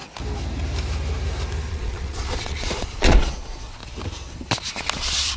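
A car door shutting with one loud thump about three seconds in, over a steady low hum, with a sharp click near the end.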